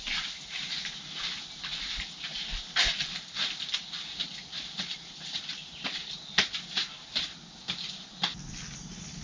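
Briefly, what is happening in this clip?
Footsteps of people walking on a path and steps.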